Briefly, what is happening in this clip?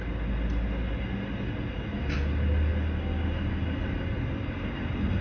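Diesel railcar running along the line as heard from the driver's cab: a steady engine rumble whose note shifts a few times.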